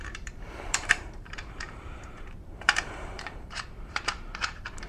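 Key inserted and turned in the lock of a Simplex T-bar fire alarm pull station, and the station's front opened. The result is a run of irregular sharp clicks and rattles, with the loudest about a second in and near three seconds.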